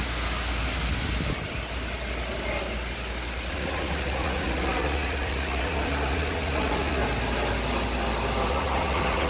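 Steady rush of many fountain water jets spraying, over a steady low rumble from a jet airliner flying low overhead.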